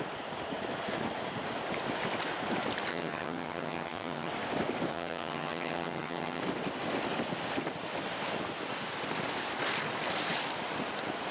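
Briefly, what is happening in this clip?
Wind buffeting the microphone.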